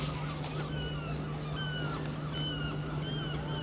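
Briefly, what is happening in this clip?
Birds calling with many short, repeated rising-and-falling notes over a steady low hum.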